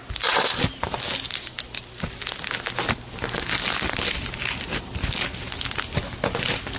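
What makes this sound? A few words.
slime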